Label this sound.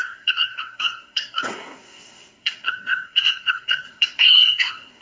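cockatiel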